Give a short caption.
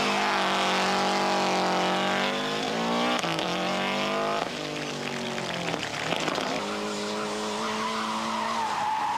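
A rally car's engine being driven hard through a slalom, revving up and dropping back over and over with the gear changes and lifts. Its tyres squeal as it slides on the loose surface.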